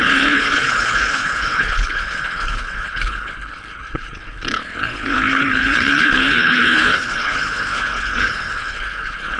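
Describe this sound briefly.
Single-cylinder four-stroke engine of a 2015 KTM 350 XCF-W dirt bike being ridden hard, its revs rising and falling again and again, with scattered knocks and clatter from the bike over rough ground.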